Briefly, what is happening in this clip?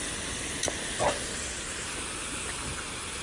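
Garden hose spray nozzle hissing as it sprays a steady jet of water. A few brief sharp sounds stand out above the hiss.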